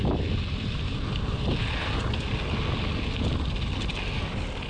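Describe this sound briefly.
Mountain bike ridden over rocky dirt singletrack, heard through an action camera's microphone: steady wind noise on the mic, mixed with tyre crunch on gravel and a few sharp clicks and rattles from the bike.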